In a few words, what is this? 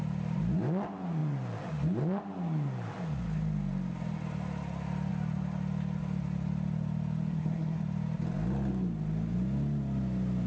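car engine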